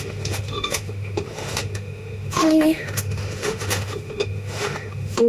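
A tablespoon clicking and tapping against a blender bottle as spoonfuls of raisins are tipped in: a scattered run of small clinks.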